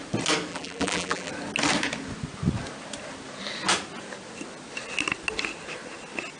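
Irregular handling clicks and knocks from a handheld camera moving through a small room: about five sharp ones, unevenly spaced, over quiet room noise.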